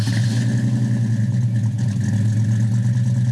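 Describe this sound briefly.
A 1977 pickup truck's engine starting up: a brief burst of cranking.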